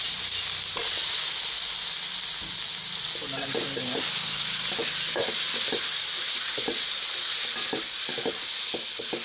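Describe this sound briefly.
Raw chicken pieces sizzling as they fry in hot oil in a metal kadai, with a steady hiss throughout.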